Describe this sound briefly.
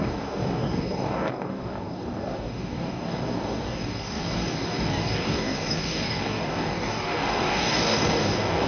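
Single-engine F-35A Lightning II fighter with a Pratt & Whitney F135 turbofan, a loud continuous jet rumble with a steady high whine as it manoeuvres overhead.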